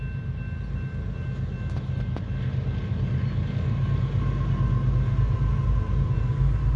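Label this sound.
freight train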